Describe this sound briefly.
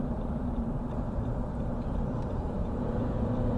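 Steady road and engine noise inside the cabin of a vehicle cruising at freeway speed while towing a caravan.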